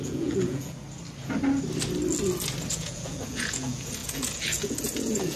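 Syrian (Shami) domestic pigeons cooing, a string of low, wavering, repeated coos, with a few short clicks over the top.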